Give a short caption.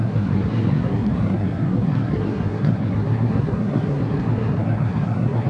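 Steady low rumble of outdoor waterfront ambience, with wind buffeting the microphone.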